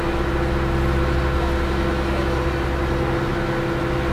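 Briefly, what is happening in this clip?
Open car ferry's engines running with a steady drone and constant hum tones.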